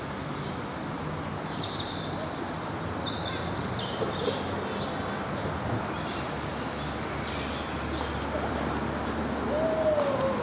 Manlleu, Barcelona, España - Passeig del Ter 2
Passeig del Ter 2